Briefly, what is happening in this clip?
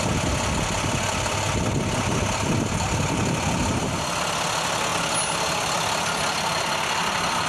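School bus engine running steadily, with a constant hum.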